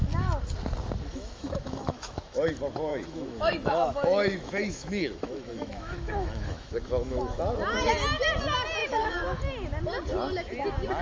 Kids not listening to their tourguide
If there is 15 cm of snow on the ground, a snow ball battle is certainly more interesting than a guided tour through Berlin... it is so cold here! but its beautiful...